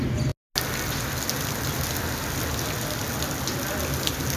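Steady rain falling on wet paving, with scattered sharp drop ticks. The sound cuts out completely for a moment about half a second in.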